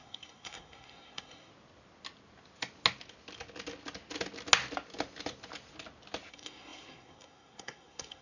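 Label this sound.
screwdriver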